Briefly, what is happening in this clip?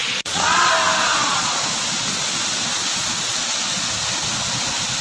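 Waterfall pouring, a loud, steady rush of falling water.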